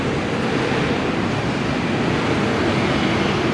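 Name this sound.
traffic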